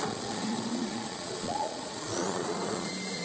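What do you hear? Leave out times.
Mazak Nexus HCN 5000 horizontal machining center running, with a steady machine whir and hiss as the spindle head traverses.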